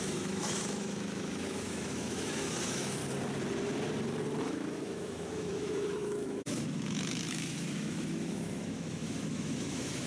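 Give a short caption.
Many motorcycles riding past one after another in a column, engines running and revving, the pitch of each falling as it passes.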